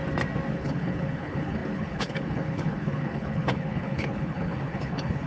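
A workshop machine running steadily with a low hum and a faint whine, with sharp clicks and knocks at irregular moments, about eight of them.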